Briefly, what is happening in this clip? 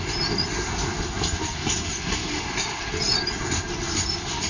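Canadian National freight train of covered grain hopper cars rolling past close by: a steady rumble of steel wheels on rail with irregular clicks and knocks as the wheels cross rail joints.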